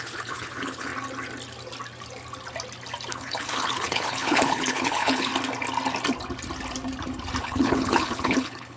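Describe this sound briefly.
Toilet flushing.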